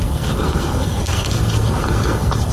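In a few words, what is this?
wrench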